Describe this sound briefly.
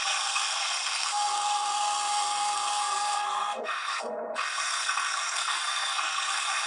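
Huina 580 remote-control excavator's electric motors and gear drives whining as the arm and ripper work, the pitch shifting abruptly several times as different motors start and stop, with a few low scraping sounds from the ripper in the dirt.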